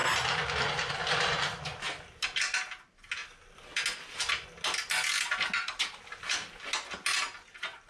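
Ratchet wrench clicking in short irregular runs as the cylinder head bolts of a Snowbird snowblower's small engine are loosened. It opens with a couple of seconds of rumbling scrape.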